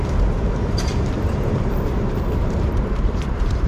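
Street traffic noise: a steady rumble from cars passing on the road beside the sidewalk.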